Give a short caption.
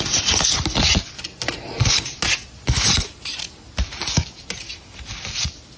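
Irregular rustling, crinkling and tearing of packaging being handled, a run of short scratchy crackles.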